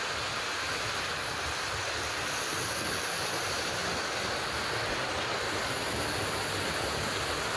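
A model train running on track: a small model steam tank locomotive hauling coaches gives a steady running noise with no change in pace.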